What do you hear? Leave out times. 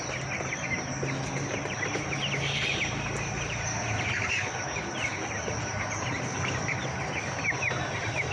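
A large flock of young broiler chickens peeping and chirping, many short high calls overlapping one another.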